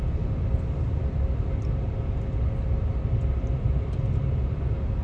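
Road noise inside a moving car's cabin: a steady low rumble, with a faint steady hum above it.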